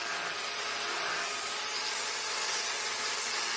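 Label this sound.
angle grinder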